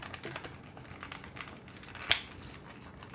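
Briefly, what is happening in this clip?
Clear plastic lure package crinkling and crackling as it is handled and pulled open, with a few sharp snaps.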